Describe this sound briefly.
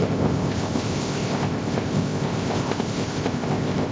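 A boat's engine running steadily, with water rushing past the hull and wind buffeting the microphone.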